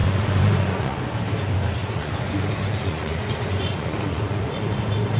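A valve being lapped by hand into its seat with grinding compound in a Yamaha Mio Sporty's cylinder head, a steady scraping, over a continuous low background rumble.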